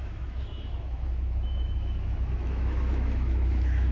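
Low, steady vehicle rumble that grows louder over the few seconds.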